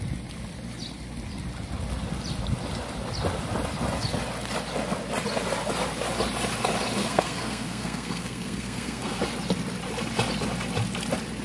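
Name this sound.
swimming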